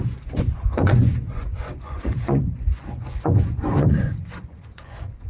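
Sawn Douglas fir boards being handled: a board scrapes as it slides off the stack, then several wooden knocks as boards are set down and strike one another, the loudest about half a second in.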